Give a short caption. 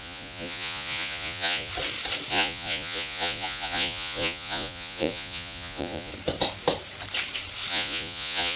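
Fried rice being stir-fried in a wok: a metal spatula scrapes and knocks against the pan in quick strokes over a steady sizzle.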